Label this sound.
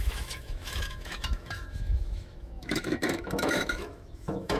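scraping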